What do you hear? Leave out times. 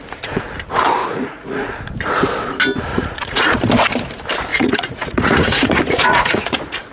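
Irregular knocks, scrapes and rustling from a shield-mounted camera during a sparring bout between gladiators, with blows landing on the shields and some voices in between.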